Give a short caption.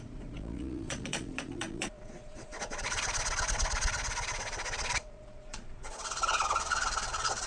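A metal hand file rasping back and forth in a slot cut through a clamped wooden block, squaring up the slot in spells of strokes, with sharp clicks and short pauses in between.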